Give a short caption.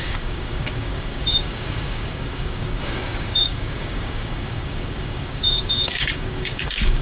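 Curl Secret automatic hair curler beeping its timing signal while a curl sets.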